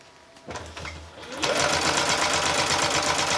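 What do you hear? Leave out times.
Tuff Sew walking-foot industrial sewing machine, servo-driven, stitching a seam through umbrella fabric: the motor hum comes up.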